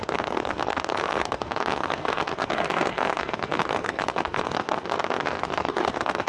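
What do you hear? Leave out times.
Fireworks finale: dense, rapid crackling and popping of many shells bursting at once.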